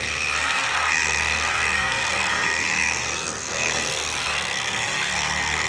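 Electric hair clipper buzzing steadily while cutting a man's hair, with a brief dip about three and a half seconds in.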